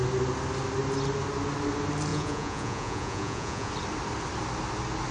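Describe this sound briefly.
Steady hum of a motor vehicle.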